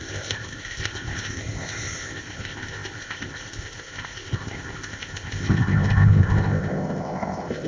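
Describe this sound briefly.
A scuba diver breathing underwater, heard through the camera's housing.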